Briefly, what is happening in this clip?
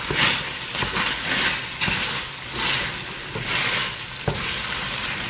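Boneless chicken feet in red chili sauce sizzling in a frying pan while a wooden spatula stirs and scrapes them around.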